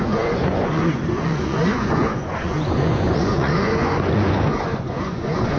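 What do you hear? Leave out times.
Jet ski engine running under way, its pitch wavering up and down over a loud, steady rush of noise.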